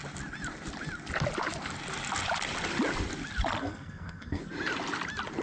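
Water splashing in several sharp, separate splashes, with a bird's short chirp repeating over and over behind it.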